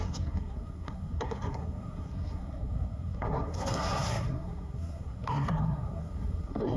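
Miniature plastic toy pots and lids being handled: light clicks and taps as pieces are picked up and set down on the table, with a scraping rub about four seconds in and two sharper clicks near the end.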